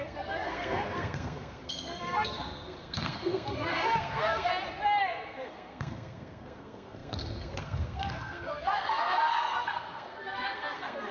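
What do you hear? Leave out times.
Volleyball play in a sports hall: a series of sharp ball contacts and bounces on the court, mixed with players' voices calling and shouting.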